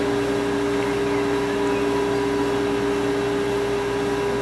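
A steady electrical hum with a few fixed tones over a faint hiss, unchanging throughout.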